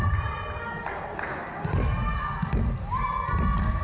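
A volleyball bounced on a hardwood gym floor, about four dull thuds at uneven intervals, the hall adding a slight echo. Girls' voices call out between the thuds.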